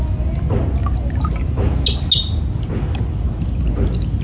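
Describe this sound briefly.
Water splashing and dripping in a plastic basin as a newborn baby monkey is washed by hand.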